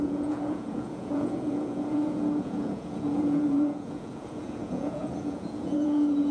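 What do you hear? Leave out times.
Heritage train coaches running slowly on the rails, their wheels rumbling, with a low whining tone that comes and goes several times.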